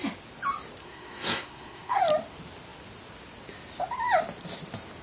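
Cavalier King Charles spaniel puppy giving a few short, high yips and whines, falling in pitch, with a breathy huff about one and a half seconds in, at his own reflection in a mirror.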